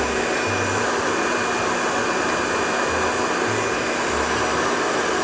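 Electric blender motor running steadily at high speed, whirring as it blends nut milk and oil into vegan mayonnaise.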